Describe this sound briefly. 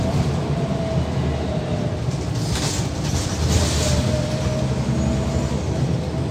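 Scania L94UB single-deck bus under way, its diesel engine running steadily with its pitch rising and falling as it drives.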